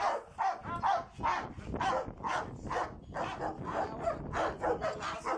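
A dog barking steadily and rhythmically, about two to three barks a second.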